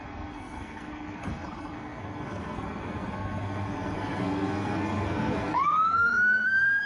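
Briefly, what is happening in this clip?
Fire engine's diesel engine running and pulling away.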